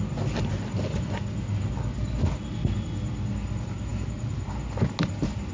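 Kittens moving about in a plastic tub: two pairs of sharp taps, about halfway and near the end, over a low steady rumble.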